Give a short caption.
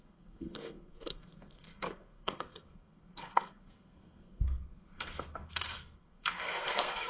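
Small plastic and metal miniature pieces being handled and set down on a wooden table: irregular light clicks, clinks and short rattles.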